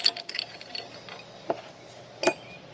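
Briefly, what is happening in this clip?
Light metallic clinks and taps of a pulley puller's collar, sleeve and half-moon pieces being fitted and handled on a steel power steering pump pulley.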